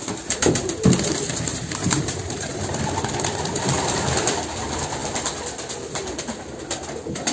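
Domestic pigeons cooing in a loft, with scattered light clicks and scuffling from the birds.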